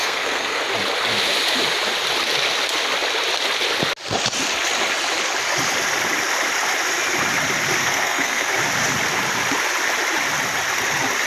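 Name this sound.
stream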